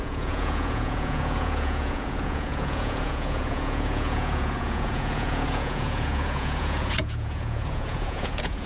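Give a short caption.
Motorboat engine running steadily while the boat is under way, a low rumble with rushing water and wind noise over it.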